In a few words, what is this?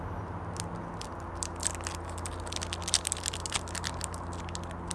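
plastic wrapper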